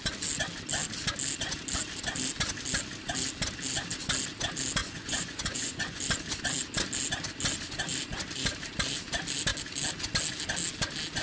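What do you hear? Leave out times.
Hopper-cooled single-cylinder OTORI stationary oil engine of around 1940 (3 hp) running, with sharp exhaust beats at somewhat uneven intervals over a steady mechanical clatter.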